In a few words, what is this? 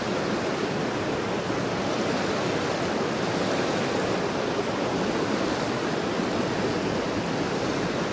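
river rapids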